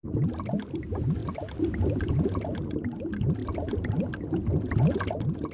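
Water bubbling and gurgling, many short rising blips tumbling over one another without a break, as in an underwater bubble effect.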